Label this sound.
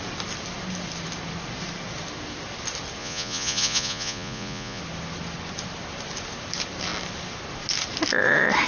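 parrot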